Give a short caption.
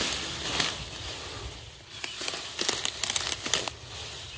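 Comfrey plants trampled underfoot: leaves rustling and stems crackling and crunching as they are stepped over, in two spells. The crunch is the stems breaking so the plants stay down.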